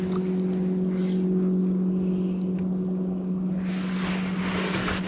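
Bass boat's electric trolling motor running with a steady low hum, wind blowing on the microphone and getting stronger about three and a half seconds in. A short click near the end.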